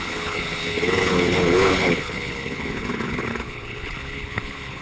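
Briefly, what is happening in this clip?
Honda TRX250R quad's two-stroke single-cylinder engine under way, its revs rising and falling again and again with the throttle.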